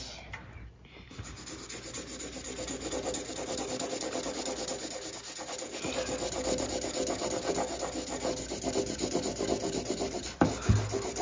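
Blue felt-tip marker scribbling rapidly back and forth on paper, colouring in a large area; it starts about a second in and goes on at an even pace. A single short knock comes near the end.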